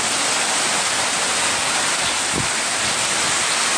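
Heavy rain pouring down in a steady, dense hiss, with one brief low thump about two and a half seconds in.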